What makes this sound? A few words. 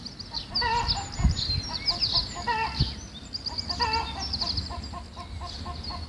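chicken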